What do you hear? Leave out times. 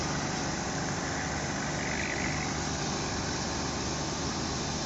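Steady outdoor background noise with a low hum underneath and no distinct events.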